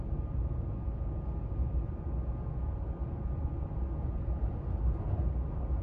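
Kintetsu 30000 series Vista Car express train running at speed, heard inside the passenger car: a steady low rumble of wheels and running gear with a faint steady hum over it.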